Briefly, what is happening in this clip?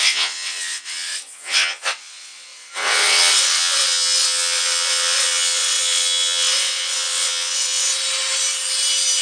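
Pallet wood strips knocking together as they are handled on a wooden bench.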